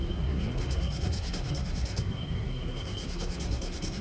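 End of a small wooden dowel rubbed back and forth on a sheet of sandpaper, sanding it down because it is too tight for its hole. The strokes come in quick, even runs, broken by short pauses just after the start and again about two seconds in.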